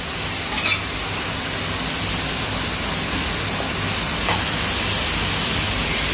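Onions and ground green masala paste sizzling steadily in hot oil in a pan as coriander powder is stirred in with a spatula. Two sharp clicks right at the start, and smaller knocks about half a second in and again past the middle.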